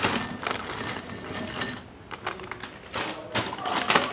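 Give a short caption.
Crinkly plastic snack packets being handled and shaken out while crisp chips and puffed snacks rattle and clink into glass bowls.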